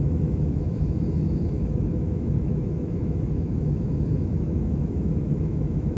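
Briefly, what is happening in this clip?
Airliner cabin noise in flight, heard from inside the cabin: a steady, loud low rumble that does not change.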